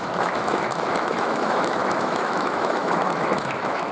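Audience applauding, a dense patter of hand claps at a steady level.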